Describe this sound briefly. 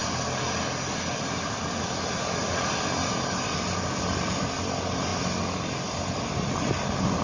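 Rescue helicopter running on the ground, a steady turbine whine and rotor noise that hold level throughout.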